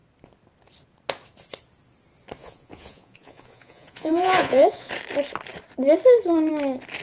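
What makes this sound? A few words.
handling noise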